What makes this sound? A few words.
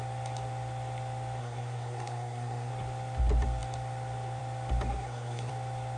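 hum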